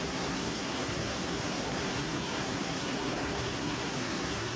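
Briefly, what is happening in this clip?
River rapids rushing over rocks: a steady, unbroken sound of white water.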